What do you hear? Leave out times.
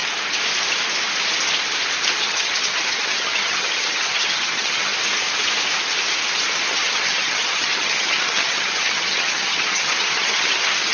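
Steady rain falling on a yard's concrete path and plants, with a few sharper drop hits here and there.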